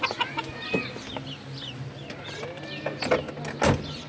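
Chickens calling, many short falling chirps and clucks, with scattered knocks and a low steady hum. A single sharp knock near the end is the loudest sound.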